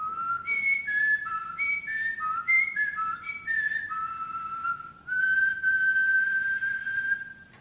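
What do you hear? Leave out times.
A person whistling a short tune unaccompanied: a string of clear, stepped notes ending on one long held note that stops suddenly.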